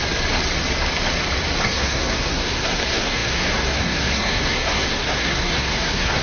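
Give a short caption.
A silicone spatula stirring chicken pieces through creamy gravy in a pan on the stove, over a steady hiss from the cooking.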